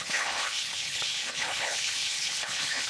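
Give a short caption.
Chicken pieces sizzling as they fry in hot oil in an iron pan, with a slotted metal spoon stirring and scraping through them now and then.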